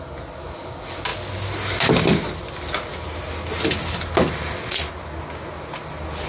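A few short knocks and clicks, two close together about two seconds in and two more around four and five seconds, over a faint low steady hum.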